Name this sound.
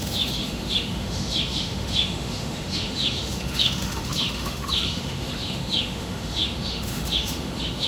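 bird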